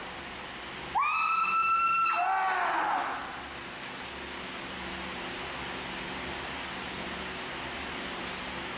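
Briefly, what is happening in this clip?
Kendo kiai: long, loud yells from fighters in a bout, four of them.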